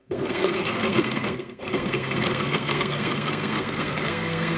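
Electric countertop blender switched on about a third of a second in, its motor running steadily as it blends dates and milk, with a brief dip in level a little before the two-second mark.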